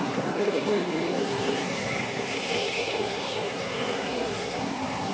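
New Holland combine harvester passing at close range, its diesel engine and machinery making a steady drone with a constant low hum.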